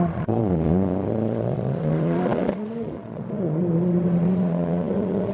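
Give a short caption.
Modified cars accelerating hard away one after another, their engines revving up through the gears, with the pitch climbing and dropping again many times.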